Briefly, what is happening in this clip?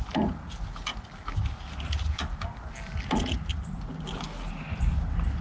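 Gloved hands twisting turn-signal socket wires and handling the plastic tail-light parts: scattered sharp clicks and taps.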